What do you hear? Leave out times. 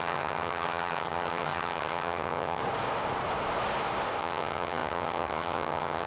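Steady noise inside a Daihatsu Mira Cocoa driving through typhoon rain: tyres running on a waterlogged road and rain on the car, heard through the dashcam in the cabin.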